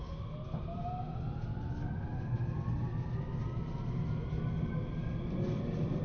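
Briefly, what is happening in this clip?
521 series electric train accelerating, heard from inside its motor car: the inverter and traction motor whine climbs in pitch as several tones rise together.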